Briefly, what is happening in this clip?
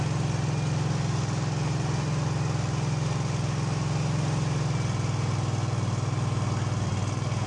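John Deere Gator utility vehicle's engine running steadily as it drives along, heard close up from its cargo bed.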